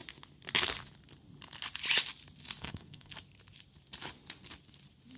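Foil trading-card booster pack being torn open and crinkled by hand: a string of short rips and crackles, the loudest about one and a half seconds in.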